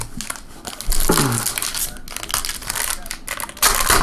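Foil wrapper of a baseball card pack crinkling as it is handled and torn open, with two louder crackling rips, about a second in and near the end.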